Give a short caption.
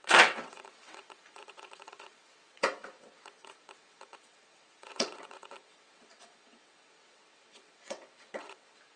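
A few knocks and clicks as a dial-controlled countertop microwave is loaded and set.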